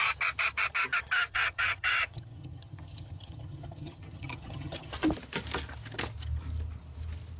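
Chickens crowding close in a coop: a rapid run of about a dozen scratchy beats in the first two seconds, then scattered pecks and taps, one of them sharp, over a low rumble.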